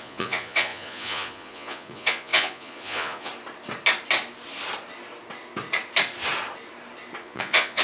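Gym equipment being handled: scattered, irregular knocks and clicks with a few short sliding, rubbing sounds, fairly quiet.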